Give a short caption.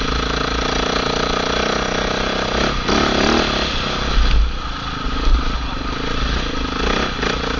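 Dirt bike engine running as the bike rides over beach sand, its pitch rising and falling with the throttle several times. Heavy wind rumble on the camera's microphone runs under it.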